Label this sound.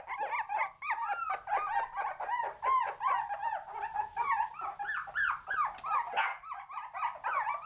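puppy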